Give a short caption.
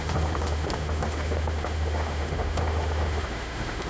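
Chicken and egg soup boiling hard in a large wok over a wood fire.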